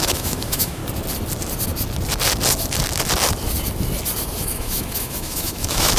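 Rubbing and scraping handling noise from a hand-held phone carried while walking, as fingers or clothing brush over its microphone. The scrapes come irregularly, loudest between about two and three and a half seconds in and again near the end.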